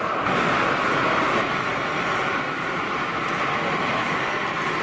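Steady background noise of a busy exhibition hall, with model trains running on the layouts among it.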